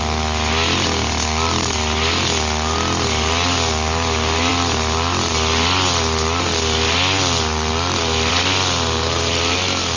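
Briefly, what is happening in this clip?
Husqvarna 542RBS backpack brush cutter's two-stroke engine running at high revs.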